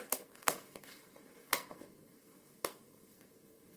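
Hands handling something on a table: a handful of sharp clicks and crinkles, the loudest in the first second, the last about three seconds in.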